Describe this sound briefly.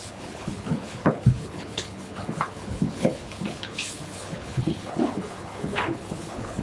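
Slim wooden rolling pins rolling out dough rounds on a floured wooden table.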